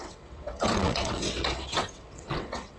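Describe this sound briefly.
Wooden spatula stirring and scraping a thick creamy tuna, mushroom and corn mixture in an aluminium pot, a few short scrapes and knocks.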